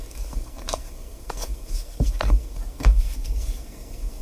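A stack of Upper Deck baseball trading cards being flipped through by hand: cards slide off the pile and snap against one another, giving about five sharp clicks and light handling thumps.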